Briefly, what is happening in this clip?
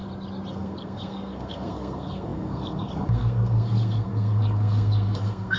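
Outdoor garden ambience: birds chirping and calling throughout, possibly with fowl clucking in the background.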